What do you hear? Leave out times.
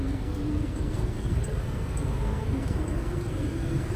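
Street traffic: motor scooters running and riding past over a steady low rumble.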